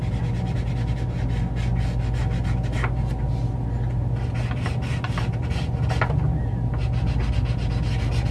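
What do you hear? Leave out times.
A Prismacolor art marker's felt nib rubbing back and forth on paper in quick, continuous strokes as an area is filled in with colour, faint, with a few small clicks of the marker and a faint steady hum underneath.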